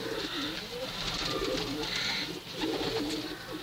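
Domestic pigeons cooing faintly, a low warbling coo in two bouts, the second starting about two and a half seconds in.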